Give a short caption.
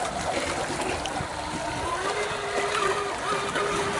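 Venom King of Shaves electric RC catamaran running at speed on choppy water.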